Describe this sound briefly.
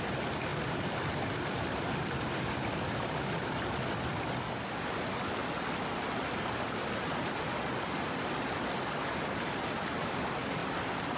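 Steady rush of flowing river water, the South Fork Skokomish River.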